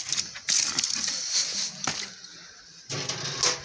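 Footsteps and rustling on dry, stony dirt, in scattered short clicks, with a denser low sound about two and a half seconds in.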